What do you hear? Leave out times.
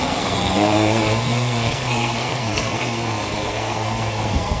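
BionX PL-350 electric hub motor on a cargo bike whining steadily under throttle as the bike rides away.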